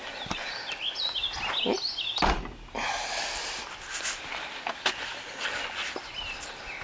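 Footsteps on a dirt campsite as someone walks around a small camping trailer, with a single hard thump about two seconds in.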